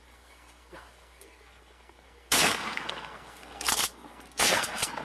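Shotgun shots at flying ducks: a first loud shot about two and a half seconds in, then several more in quick succession near the end, each trailing off in echo.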